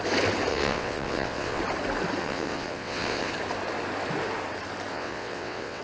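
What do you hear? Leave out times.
Sea water sloshing and splashing against concrete tetrapod blocks of a breakwater.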